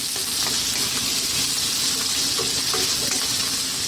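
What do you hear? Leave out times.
Sliced onion, carrots, ginger, garlic and chilli sizzling steadily in hot oil in a wok on high heat. A wooden spatula stirs them constantly.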